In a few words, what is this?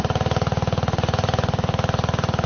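boat engine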